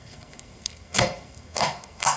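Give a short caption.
Slime being squeezed and poked with fingers: sharp, sticky pops and clicks at irregular intervals, with quiet gaps between them.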